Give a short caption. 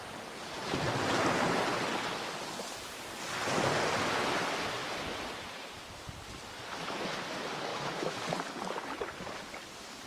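Small waves breaking and washing up a sandy beach.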